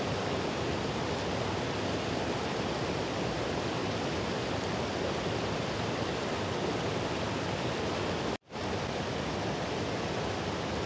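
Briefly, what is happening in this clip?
Shallow river water rushing steadily over rock slabs and small rapids.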